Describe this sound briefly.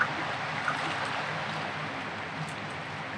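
Steady rushing of flowing river water.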